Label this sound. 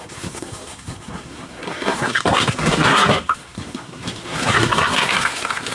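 firewood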